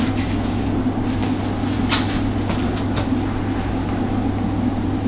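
Milling machine table being wound across by its handwheel and leadscrew, giving a few sharp clicks about two and three seconds in, over a steady low hum.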